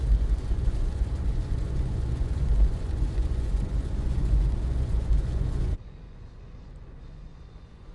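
Car interior noise while driving on a rain-wet highway: a loud, steady low rumble that drops suddenly to a quieter rumble about five and a half seconds in.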